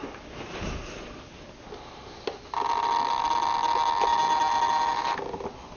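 A steady, high-pitched electric whine holding one tone. It starts about three seconds in, just after a soft click, and cuts off suddenly about two and a half seconds later.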